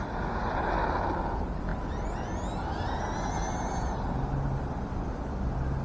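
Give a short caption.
Steady low rumble of wind on the microphone in the open.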